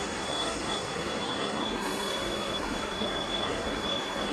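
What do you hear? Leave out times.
Jet airliner engines running: a steady rushing noise with a thin high whine over it.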